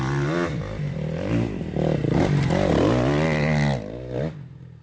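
Enduro motorcycle engine revving hard, its pitch repeatedly climbing and dropping back as the throttle opens and closes. It is loudest just before the sound falls off sharply about four seconds in.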